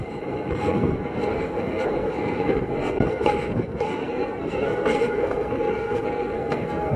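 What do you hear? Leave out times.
Wind rushing and rumbling over a helmet-mounted camera's microphone while a horse gallops across grass, with the thud of hoofbeats and the jolting of the ride.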